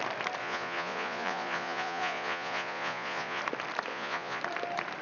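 Ballpark crowd applauding after a hit, a dense patter of many separate hand claps, with a few faint drawn-out calls over it.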